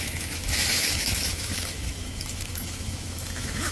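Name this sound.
brush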